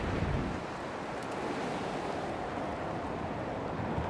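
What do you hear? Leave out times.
Gusting gale-force wind buffeting the microphone.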